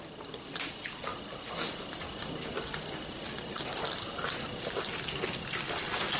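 Squid tentacles sizzling on a tabletop barbecue grill: a steady hiss with scattered small crackles and clicks.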